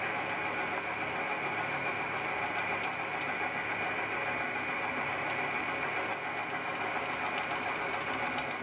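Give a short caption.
Metal lathe running steadily while a knurling wheel rolls a knurl into a small spinning steel knob blank. The motor and gearing give a constant high whine.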